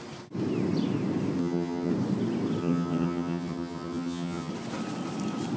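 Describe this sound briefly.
Outdoor background noise.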